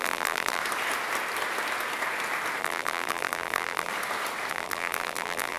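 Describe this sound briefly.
A brief low thump.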